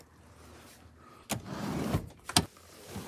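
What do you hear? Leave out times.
Sharp clicks and rattles of power connectors and cables being handled and plugged together, irregular and scattered.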